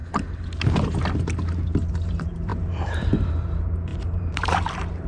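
Handling noises from a small white bass just landed in a kayak: scattered clicks, rustles and knocks, with a louder knock near the end, over a low steady hum.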